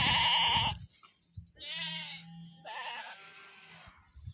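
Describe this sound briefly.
Sheep and goats in a pen bleating: four wavering bleats.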